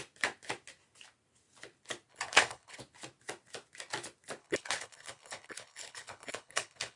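A deck of oracle cards being shuffled by hand: a fast run of soft card slaps and clicks, about four to five a second, with a short pause about one and a half seconds in.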